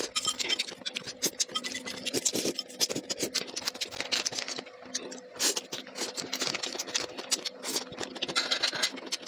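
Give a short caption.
Close-miked eating of thick chili-broth noodles: rapid, irregular wet chewing and mouth clicks.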